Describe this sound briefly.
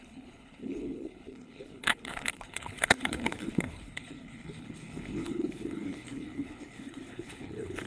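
Water gurgling and sloshing around a camera held underwater while snorkeling, with several clusters of sharp crackling splashes.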